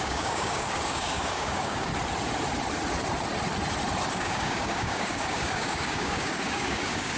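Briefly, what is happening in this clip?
Ocean surf washing over a rock shelf and up the sand, a steady rushing noise that swells gently.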